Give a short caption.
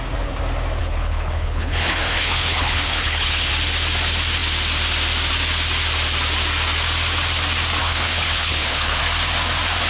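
Dump truck backing up.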